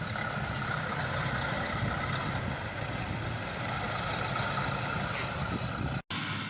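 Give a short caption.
Tractor diesel engines running steadily: a low hum.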